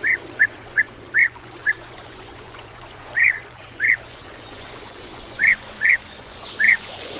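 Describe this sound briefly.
A flock of European bee-eaters calling.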